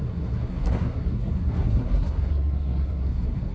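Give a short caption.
Blue Bird Wanderlodge motorcoach driving along, heard from inside its cab: a steady low engine and road rumble.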